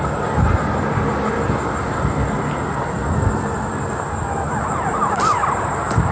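Steady outdoor background noise with a low rumble, broken by a few soft thumps and a brief warbling tone about five seconds in.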